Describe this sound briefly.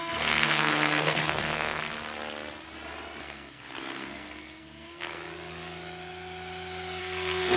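Gaui Hurricane 550 electric RC helicopter in flight: the whine of its Scorpion brushless motor and drive gears with the whoosh of its 503 mm rotor blades. The sound grows louder and fainter several times as the helicopter moves about overhead.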